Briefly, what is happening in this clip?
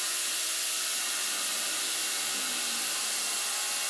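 Electric jigsaw running steadily as it saws through the wooden side panel of a console table, cutting it shorter.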